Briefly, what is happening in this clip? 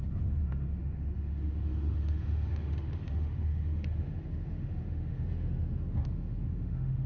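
Engine and road rumble heard from inside a moving vehicle. The low engine note shifts in pitch a couple of times, and small rattles and clicks come through now and then.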